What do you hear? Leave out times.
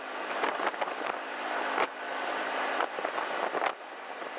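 Wind rushing over the microphone and road noise while riding a bike, peppered with crackling knocks.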